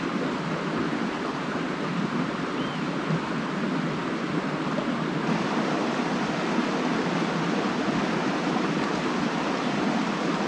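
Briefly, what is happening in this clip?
Steady rushing of a small, shallow mountain creek flowing among rocks.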